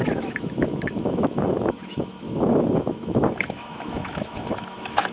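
Motor oil glugging out of a plastic quart bottle into a funnel while refilling an engine after an oil change, followed by a few sharp clicks of the plastic bottle being handled.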